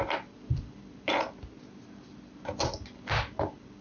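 Hands fitting small 3D-printed plastic parts onto the saw's plastic base, giving a series of faint clicks and taps, about six in all, the loudest a little past three seconds in.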